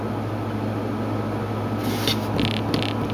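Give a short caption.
Steady low hum and hiss of background noise.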